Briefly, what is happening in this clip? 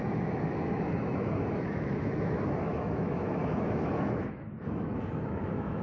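Large hose-fed gas torch burning with an open blue flame, a loud steady rushing hiss as it heats a bronze casting for a patina.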